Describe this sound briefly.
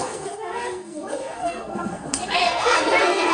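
A group of children chattering and calling out over one another.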